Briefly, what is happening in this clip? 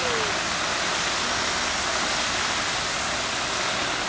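Street sweeper truck working: its rotating brooms and machinery make a loud, steady rushing noise as it moves along the road.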